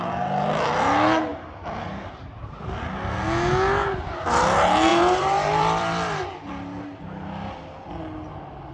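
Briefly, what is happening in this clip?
Chevrolet SS's 6.2-litre LS3 V8 revving hard in repeated swells.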